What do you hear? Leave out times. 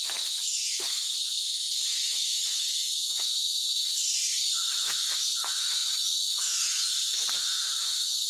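Forest insect chorus.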